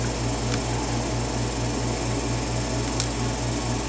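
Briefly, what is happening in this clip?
Steady motor hum with a low, even pulsing throb, like a fan running. A few faint metal clicks come from a hook pick working the pin stack of a padlock.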